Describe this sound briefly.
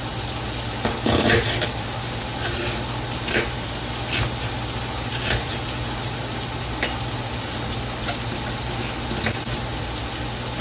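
Food frying in a skillet on an electric stove.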